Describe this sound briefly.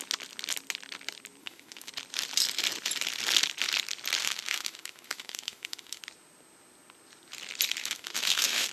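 Clear plastic packaging crinkling and crackling in irregular bursts as plastic cutlery is handled inside it.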